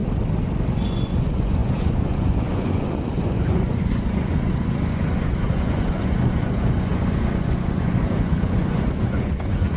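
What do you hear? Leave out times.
Wind rushing over the microphone on a moving motorcycle, with the motorcycle's engine running steadily underneath.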